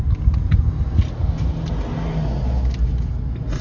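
Someone rummaging in a handbag: rustling with small clicks and jingles as things inside are shifted about, over a low steady rumble.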